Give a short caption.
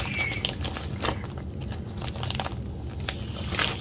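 Clear plastic sleeve crinkling and rustling as a large, thin paper poster is handled and slid into it, with scattered sharp crackles.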